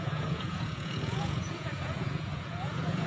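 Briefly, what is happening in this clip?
Motorcycles and cars running past at low speed, a continuous mix of small engines, with people's voices mixed in.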